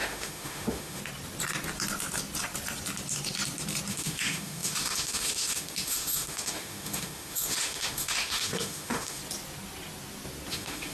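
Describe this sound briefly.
Plastic shampoo sachets crinkling and tearing as they are handled, torn open and squeezed by hand: scattered sharp crackles and ticks.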